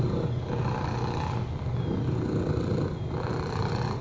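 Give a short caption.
Domestic cat purring steadily while being stroked.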